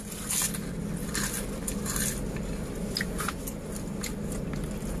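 Steady low hum of a car heard from inside its cabin, with a few brief scrapes and small clicks of someone eating.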